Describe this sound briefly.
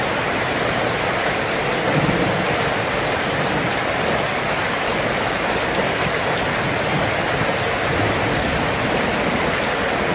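Steady heavy rain, an even hiss of drops, with low rumbles of thunder now and then.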